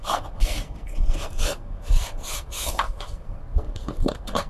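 Cardboard packaging being handled: a figure's printed box slid out of its brown cardboard sleeve and shipping box, a quick run of scraping and rustling strokes of cardboard rubbing on cardboard, with some crinkle of plastic wrap.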